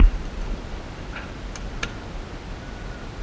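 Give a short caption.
Paintball marker shots.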